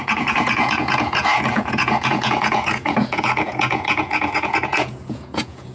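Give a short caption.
Large tailor's shears trimming the seam allowance of a stitched cloth collar.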